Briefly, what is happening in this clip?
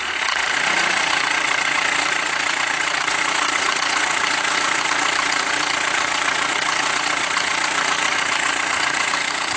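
Mercedes 190 D's 2.0-litre four-cylinder diesel engine running, heard from the open engine bay. It idles steadily.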